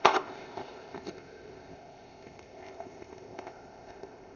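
Skateboard on concrete: a sharp clack of the board striking the ground about a quarter second in, then only faint, scattered light knocks.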